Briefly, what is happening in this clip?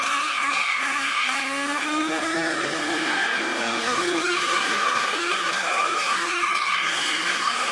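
A car drifting with its tyres screeching without a break.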